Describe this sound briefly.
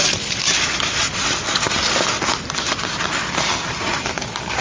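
Metallic scrapbook paper rustling and crinkling in intermittent bursts as it is handled and wrapped around a cardboard toilet paper roll, with a few sharp clicks.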